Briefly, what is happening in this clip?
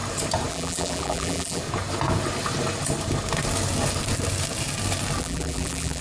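Vodka-laced soffritto sizzling in a frying pan over a gas flame as it is flambéed, the alcohol burning off while the pan is swirled.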